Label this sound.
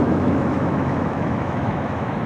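wind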